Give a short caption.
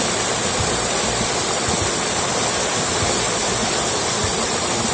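Turbulent river water pouring over a rocky step and rushing past stones, a steady wash of water noise.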